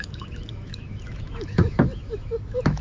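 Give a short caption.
A few knocks against a plastic kayak hull.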